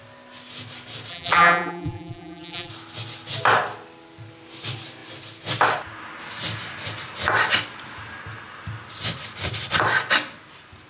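Kitchen knife slicing an orange on a wooden cutting board: the blade cuts through the peel and knocks the board about every two seconds, with softer scraping between strokes.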